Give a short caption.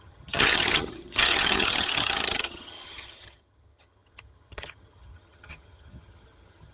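Cordless impact wrench hammering on the rusty 14 mm rear strut mounting bolts.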